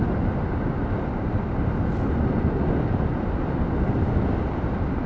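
Steady rush of wind and road noise while riding a 125 cc motorcycle at about 30 mph, with no distinct engine note standing out of it.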